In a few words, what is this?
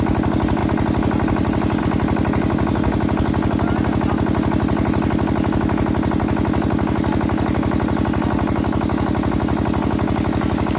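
engine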